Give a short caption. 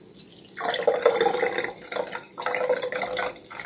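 Herbal tea being poured through a plastic funnel and strainer into a glass bottle, trickling and splashing as the bottle fills.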